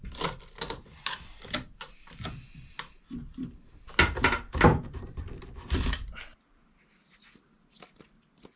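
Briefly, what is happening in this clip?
Bronze and brass parts of a Baby Blake marine toilet clinking and knocking as they are handled and taken apart, with tools striking the metal.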